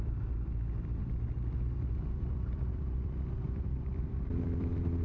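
Touring motorcycle cruising on a paved road: a steady low engine and road rumble. About four and a half seconds in, it changes to a smoother hum with a few steady held tones.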